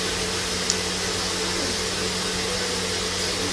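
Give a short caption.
Steady hum and even hiss of room air conditioning running, with no distinct knocks or clicks.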